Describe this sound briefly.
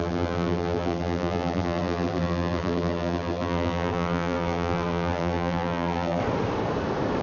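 Gusty wind buffeting the microphone.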